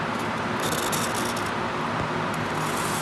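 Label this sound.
pencil writing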